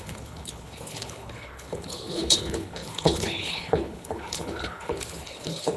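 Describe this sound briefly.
Eating by hand: fingers squishing and mixing rice and curry against brass plates, with wet mouth and chewing smacks, heard as irregular short wet clicks.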